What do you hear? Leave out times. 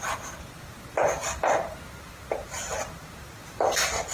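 Chalk writing a long number on a blackboard: a run of short, uneven strokes with brief pauses between them, one digit after another, about ten in all.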